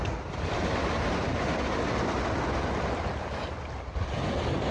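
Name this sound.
ocean waves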